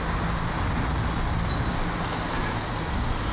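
Aprilia Classic 50 moped's two-stroke engine idling steadily.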